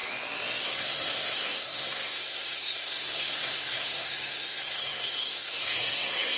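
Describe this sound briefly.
DeWalt miter saw motor whining up to speed, running while the blade is brought slowly through wooden picture-frame moulding for a 45-degree miter cut, its whine slowly falling in pitch during the cut.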